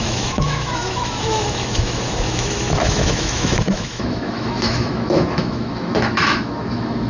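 A plastic food container being handled, with about five sharp knocks and clatters spread over several seconds and a brief rattle near the end, as white trout fillets are shaken in fish-fry breading with the lid on.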